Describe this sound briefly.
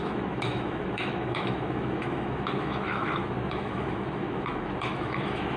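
Spoon clinking and scraping against a bowl as mashed boiled egg is stirred into mayonnaise: about a dozen sharp, irregular clicks over a low steady hiss.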